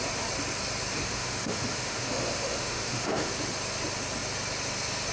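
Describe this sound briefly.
Steam locomotive hissing steadily as steam escapes at its side, while it stands on a turntable being pushed round by hand. A few short knocks stand out.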